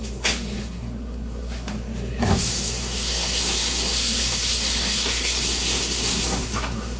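Water running from a kitchen tap for about three and a half seconds, starting just after a thump and shut off abruptly, over a steady low hum.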